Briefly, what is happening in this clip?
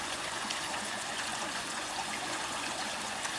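Water running and trickling steadily over rocks in a shallow backyard pond.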